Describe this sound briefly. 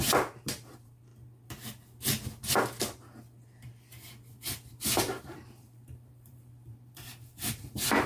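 Kitchen knife chopping through a large Korean radish into thick rounds and striking a plastic cutting board.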